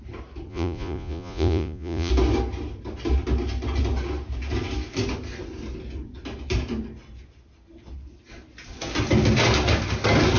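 Flexible foil air-vent duct rustling and crinkling as it is worked onto the collar of a bathroom exhaust fan housing in the ceiling, with a louder, denser spell of crinkling and clatter about eight and a half seconds in.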